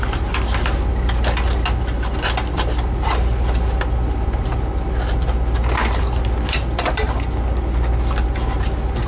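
Scattered clicks and light rattles of a SATA cable and its plastic connector being worked into a desktop computer's sheet-metal chassis by hand, with a few sharper knocks about five and a half to seven seconds in. A steady low hum runs underneath.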